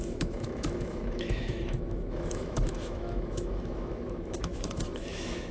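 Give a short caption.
Sparse clicks and taps on a computer keyboard.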